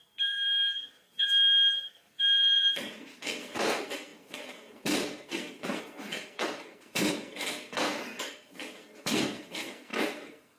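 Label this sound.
barbell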